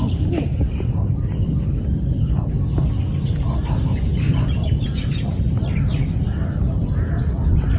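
Outdoor insect chorus: several steady, high-pitched shrill tones held without a break.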